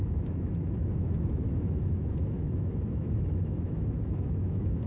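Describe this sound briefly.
Jet airliner engines and airflow heard from inside the passenger cabin: a loud, steady low rumble while the plane taxis on the ground.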